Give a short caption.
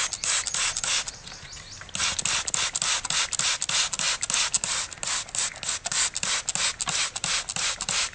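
Hand trigger spray bottle pumped rapidly, misting water onto potted soil in a fast run of hissing squirts.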